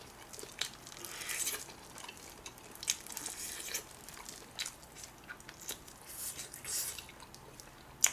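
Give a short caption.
Close-miked eating of grilled chicken: irregular biting, chewing and wet mouth sounds.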